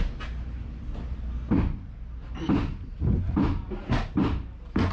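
Irregular wooden knocks and bumps, about ten in five seconds, from a round wooden tabletop being handled and shifted on its pedestal.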